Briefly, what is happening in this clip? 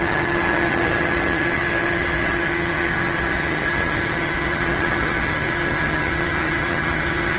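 Electric RC plane's brushless motor (NTM Prop Drive 35-30A, 1400kv) spinning a 9x6 propeller, its whine heard under heavy wind rush over the onboard microphone.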